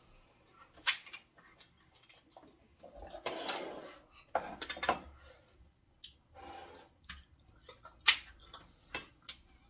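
Kitchen scissors snipping through steamed king crab shell, amid irregular clicks and clinks of shell and utensils against plates.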